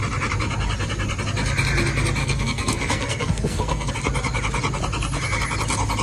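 Adult yellow Labrador retriever panting steadily with its mouth open.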